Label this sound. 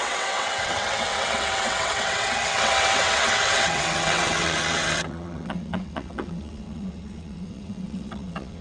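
chainsaw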